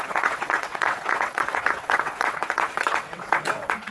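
Scattered applause from a small crowd, with individual claps standing out, thinning out toward the end as the flag reaches the top of the pole.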